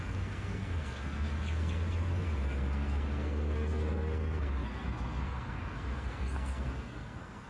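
Sydney electric suburban train pulling away from the station, a low hum and rumble with a faint motor whine partway through, fading off near the end.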